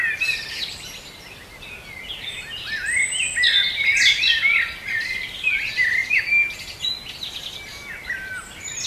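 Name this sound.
birds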